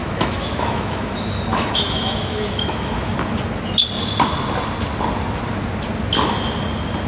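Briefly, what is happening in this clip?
Doubles tennis on a hard court.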